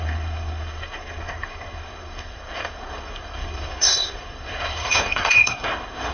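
Small metal parts and tools clinking against each other while being handled: a few faint ticks at first, then a sharp clink with a ringing tail about three and a half seconds in, and several more clinks soon after.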